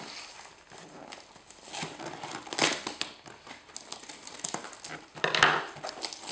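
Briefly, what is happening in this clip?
A cardboard shipping box being opened: its packing tape cut and torn and the cardboard flaps crackling as they are pulled open, in several noisy bursts.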